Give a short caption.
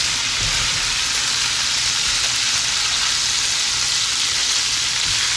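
Chopped onion, garlic and chicken pieces sizzling in oil in a nonstick pan, a steady hiss, with a few faint clicks of a silicone spatula against the pan.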